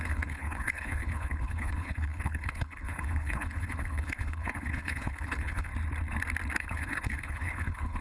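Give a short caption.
Mountain bike riding downhill fast on a rough dirt trail, heard through a camera mounted on the bike: a continuous low rumble of tyres and frame over the ground, with many small knocks from bumps and rattles.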